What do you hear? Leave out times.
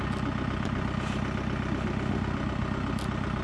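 Farm tractor engine running steadily.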